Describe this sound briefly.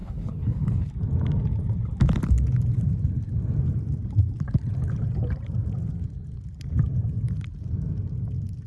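Muffled underwater rumble of water moving against a submerged camera.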